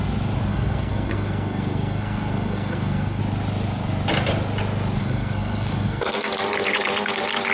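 A steady low hum for about six seconds, then water glugging and splashing as it is poured from a five-gallon water jug into the tub of a top-loading washing machine.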